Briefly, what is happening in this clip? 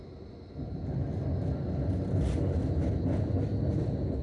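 Tram running, heard from inside the passenger compartment: a steady low rumble of wheels on rail.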